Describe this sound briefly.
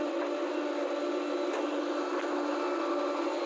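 JCB 3DX backhoe loader's diesel engine running steadily while the rear arm digs and loads soil. A few sharp knocks stand out.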